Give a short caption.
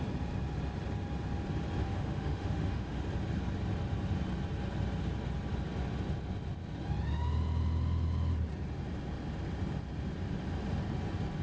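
Light aircraft's engine droning steadily in flight, heard from inside the cockpit.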